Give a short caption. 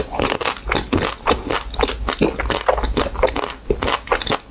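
Close-miked biting and chewing of a coated ice cream bar: the hard pink shell cracks and crunches in a dense run of quick snaps, with chewing between bites.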